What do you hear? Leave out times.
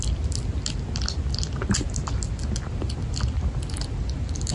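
Kitten chewing and licking wet cat food from a small dish.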